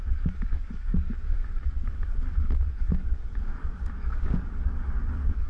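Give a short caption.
Wind buffeting the microphone of a camera mounted on a mountain bike's handlebars while it rides a rough dirt trail, with frequent clattering knocks from the bike and tyres jolting over bumps.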